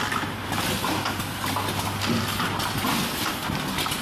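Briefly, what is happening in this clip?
Assembly-line clatter: conveyors and machinery running, with frequent irregular clicks and knocks of parts.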